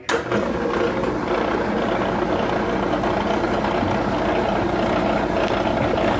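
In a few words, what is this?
saw filing machine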